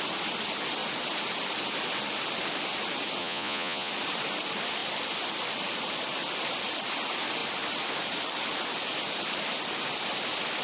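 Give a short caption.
Heavy rain in a steady, loud downpour, hissing on roofs and leaves.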